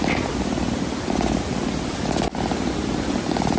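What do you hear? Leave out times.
Tabby kitten purring softly and steadily.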